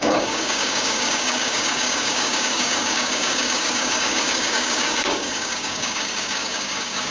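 Baileigh WBS-14 14-inch bandsaw switched on: the motor and blade start with a sudden jolt and run with a steady whir. About five seconds in there is a single sharp click, and after it the running sound gradually gets quieter.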